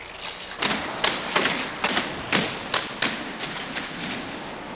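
A street hockey stick knocking a ball along pavement and concrete. It makes a quick, irregular series of thumps and taps, about three a second, starting about half a second in, over the steady noise of skate wheels rolling.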